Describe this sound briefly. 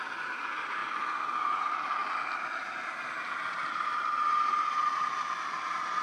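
Australian P Class model diesel locomotive's DCC sound decoder playing a diesel engine running sound through its small bass-enhanced speaker as the model moves. A steady whine sits over the engine noise and wavers slightly in pitch.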